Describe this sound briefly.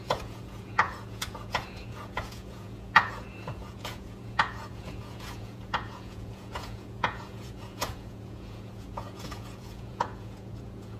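Chef's knife cutting a baguette on a cutting board.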